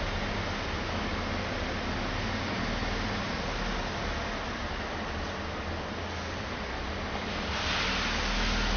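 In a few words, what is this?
machinery hum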